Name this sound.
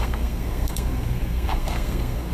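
computer mouse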